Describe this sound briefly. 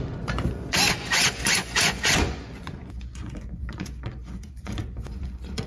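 Screwdriver turning the screws on an electric range's terminal block, with scattered metal clicks and taps as the wire terminals are fitted and tightened.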